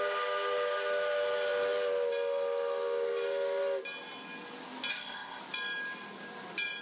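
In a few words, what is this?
steam locomotive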